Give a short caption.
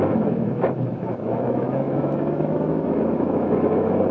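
Open touring car's engine running as the car drives at speed, its pitch rising as it gathers speed.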